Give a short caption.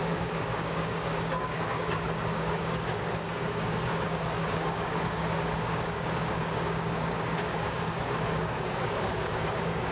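Heavy diesel construction machinery running steadily, a continuous engine drone.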